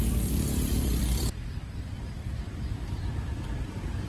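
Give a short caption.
Street traffic.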